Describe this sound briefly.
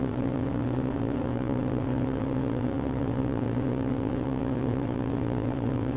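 Steady low hum with a few fixed tones over even hiss, unchanging throughout.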